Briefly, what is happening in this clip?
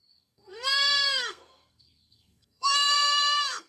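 Goat kid bleating over and over.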